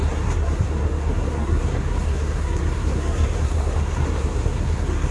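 Shrimp trawler's engine running steadily: a low, even drone.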